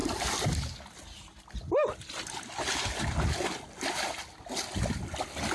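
Water splashing and churning as a hooked Atlantic sailfish thrashes at the side of the boat. About one and a half seconds in there is a short, loud yelp that rises and falls in pitch.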